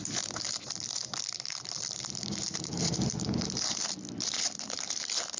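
Plastic wrapper of a trading card pack crinkling and tearing as hands work to pull it open, a dense run of crackles; the pack is stubborn and doesn't want to open.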